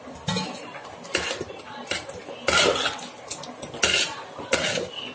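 A metal ladle stirring thick batter in a metal pot, scraping and clinking irregularly against the pot's sides and bottom, loudest about three seconds in.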